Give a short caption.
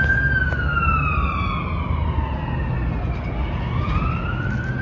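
Fire engine siren wailing.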